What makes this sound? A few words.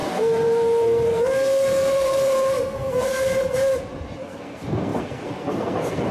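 steam whistle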